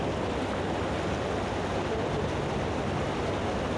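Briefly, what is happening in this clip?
A steady, unbroken rush of fast-flowing water, even in level throughout.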